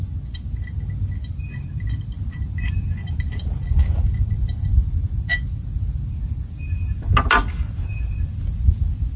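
Steady high drone of insects over a low outdoor rumble, with faint scattered chirps. Near the end comes a single sharp clank as a tow strap is hooked onto the front of a zero-turn mower.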